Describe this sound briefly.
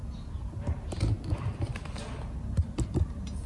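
Scattered small clicks, taps and knocks from a plastic toy RC helicopter being handled on a tile floor.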